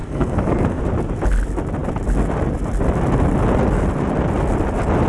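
Wind rushing over the microphone of a handlebar camera on a road bike moving at speed, a steady loud noise with no break.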